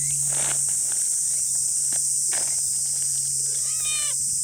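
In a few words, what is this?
cat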